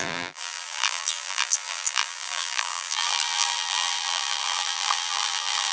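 Pastry brush knocking against a small metal saucepan of syrup: three sharp clicks over about a second, then faint light ticks and scraping as the brush works, under a faint steady hum.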